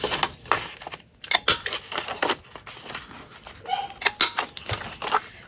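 Handheld corner-rounder punch snapping through the corners of a sheet of patterned cardstock: several sharp clicks, the loudest a little under one and a half seconds in and about four seconds in, with paper rustling as the sheet is turned between punches.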